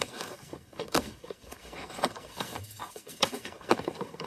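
Irregular clicks, taps and rustles of toy packaging being handled and opened.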